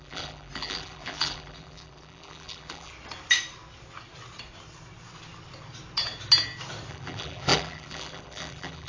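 Steel spoon stirring boiling tea in a stainless steel pot, scraping and tapping against the pot's sides with several sharp clinks, over a low steady hum.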